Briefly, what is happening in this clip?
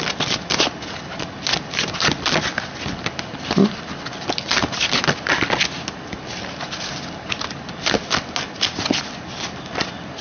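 A tarot deck being shuffled and cut by hand: a long run of irregular crisp clicks and snaps of cards against each other, coming in denser clusters at times.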